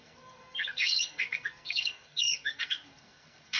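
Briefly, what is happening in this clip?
Caged songbird calling.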